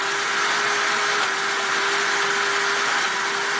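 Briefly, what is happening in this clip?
Optimum G2.1 commercial-grade blender running at speed 6, grinding roasted nuts into nut butter: a loud, steady motor whine with a constant hum.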